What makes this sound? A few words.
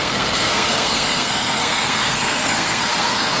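gas torch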